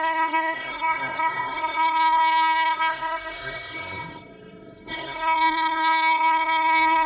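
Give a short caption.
WAG-12 electric freight locomotive's horn sounding long, steady blasts as the train approaches at line speed to run through the station.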